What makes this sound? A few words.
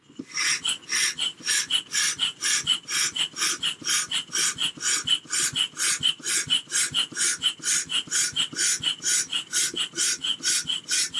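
air pump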